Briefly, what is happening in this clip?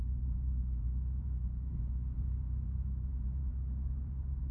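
A moving car's engine and road noise heard from inside the cabin.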